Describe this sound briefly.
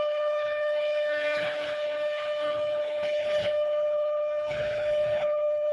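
CNC router spindle running with a steady high-pitched whine while its bit cuts into a wooden door panel, with the hiss of the cut over it.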